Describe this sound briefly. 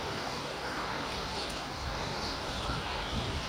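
A flock of starlings calling, a scatter of faint short chirps and whistles over steady background noise.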